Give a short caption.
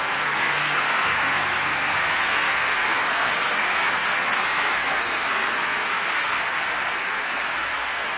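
Theatre audience applauding.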